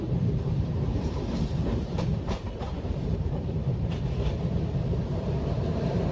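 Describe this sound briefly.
Steady rumble and clickety-clack of a moving passenger train's wheels on the rails, heard from the open door of a coach, with a few sharp clicks over rail joints.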